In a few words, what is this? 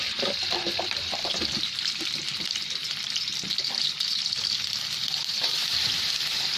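frying oil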